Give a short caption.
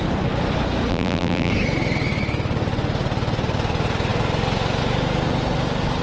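Go-kart engine running continuously, its pitch wavering gently up and down, over a broad rushing rumble.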